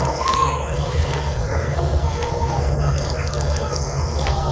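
Malpua frying in hot ghee in a nonstick pan: a quiet, steady sizzle with faint crackles, over a low steady hum.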